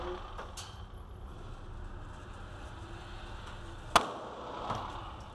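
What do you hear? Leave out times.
Gunshots echoing in an indoor range.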